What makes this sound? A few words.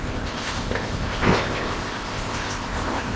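kayak paddling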